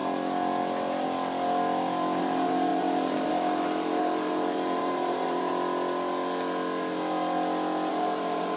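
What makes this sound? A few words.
machine motor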